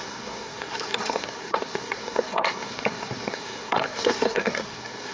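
Clear plastic Apple packaging boxes being handled and set against each other: scattered light clicks and taps, the sharpest about two and a half seconds in, then a quick run of taps a second or so later.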